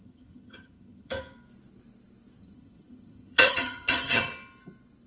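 Metal skillets and pans clanking against each other as they are handled and stacked: a single knock about a second in, then a quick burst of clattering strikes with a brief metallic ringing about two seconds later.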